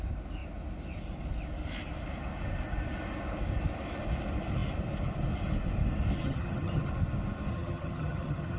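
Diesel-electric locomotive engine running with a steady low rumble as the light engine moves along the tracks.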